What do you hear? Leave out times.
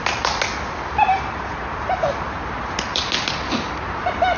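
A person calling a dog in with tongue clicks and short soft calls.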